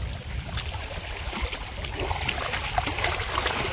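Water trickling and splashing in small irregular spatters, over a steady low rumble.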